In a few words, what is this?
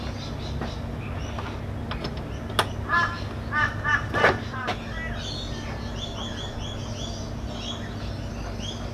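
grille clips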